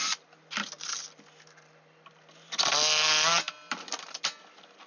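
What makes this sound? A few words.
power drill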